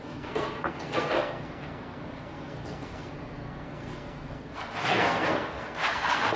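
Kitchen knife slicing through a raw pork loin on a plastic cutting board: a few soft strokes near the start, then two louder, longer cutting strokes in the second half, over a steady hum of kitchen equipment.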